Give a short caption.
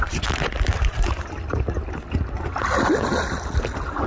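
Kayak paddling on open lake water: irregular splashes and sloshing of paddle strokes against the hull, over a steady low rumble.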